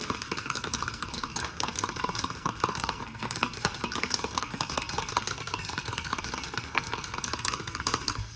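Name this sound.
egg whisking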